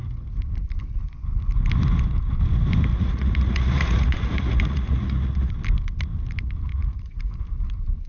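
Strong wind buffeting the microphone in a snow squall, a loud low rumble, with many sharp ticks scattered through it.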